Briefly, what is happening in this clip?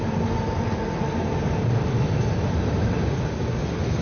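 Maryland Midland cement train of covered hopper cars rolling over a girder bridge: a steady rumble of steel wheels on rail.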